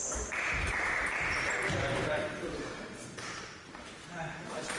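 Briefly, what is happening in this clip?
Table tennis ball bouncing on the table and being struck by bats: a scattered series of short, sharp clicks, several with a brief high ping.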